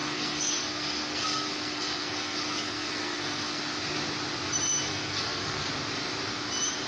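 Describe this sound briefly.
Steady mechanical noise of an induction annealing machine running while it heats the ends of U-bent carbon steel pipes.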